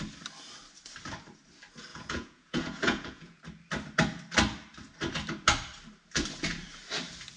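Irregular clicks, taps and knocks of plastic fittings being handled and pushed into place at the wall, around the thermostat receiver backplate and its trunking.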